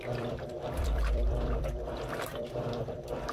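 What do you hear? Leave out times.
Electrolux LM13Q top-load washing machine in its agitation stage: wet curtains churning back and forth in soapy water over the motor's hum, in quick swishing strokes. A few heavier low thuds come through.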